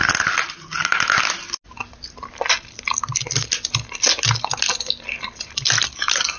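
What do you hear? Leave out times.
Close-up mouth sounds of a man biting and crunching a hard candy, in several loud crunchy bites.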